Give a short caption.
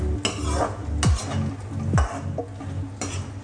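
A steel slotted ladle stirring fox nuts (makhana) roasting in ghee in an aluminium kadhai.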